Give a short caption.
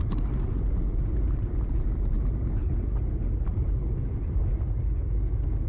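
Steady wind rush buffeting the microphone of a camera on a moving bike, with road rumble from the ride.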